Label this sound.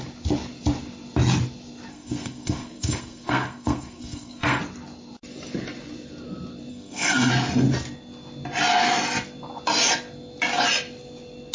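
kitchen knife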